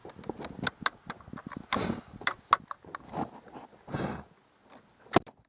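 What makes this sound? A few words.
battery terminal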